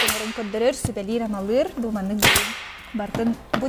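Upholstery staple gun firing twice, about two and a half seconds apart, as grey fabric is fastened to a pouf frame. Each shot is a sharp crack with a brief trailing hiss.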